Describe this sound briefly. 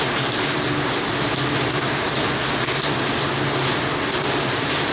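Steady rain falling on potted plants and puddled concrete, with scattered individual drops ticking sharply close by.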